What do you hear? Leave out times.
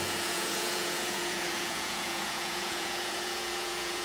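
iRobot Roomba e5 robot vacuum running across a wooden floor: a steady whir of its suction and brushes under a constant hum. A few faint knocks come as it bumps against the wall.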